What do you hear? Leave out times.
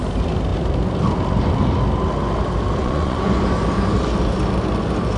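Motorcycle riding at steady cruising speed, its engine and wind and road noise heard through a helmet-mounted camera.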